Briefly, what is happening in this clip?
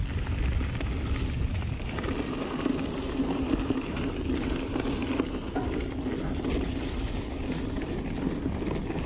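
Mountain bike descending a dirt singletrack at speed: tyres rolling over the trail and the bike rattling continuously, with a steady low hum running through it and wind buffeting the microphone.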